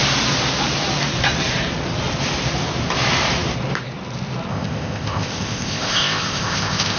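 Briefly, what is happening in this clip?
Food sizzling on a hot iron teppan griddle.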